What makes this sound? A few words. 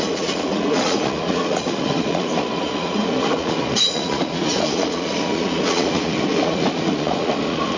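train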